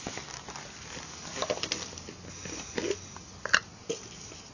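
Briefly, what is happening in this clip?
Handling noises.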